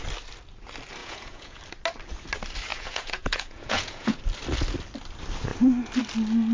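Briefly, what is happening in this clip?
Packaging crinkling and rustling as items are handled and pulled from a box, with many scattered sharp crackles.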